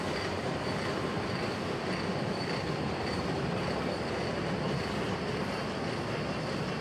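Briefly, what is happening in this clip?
Narrow-gauge railway coaches and vans rolling slowly past on the rails, wheels clattering under a thin steady high tone.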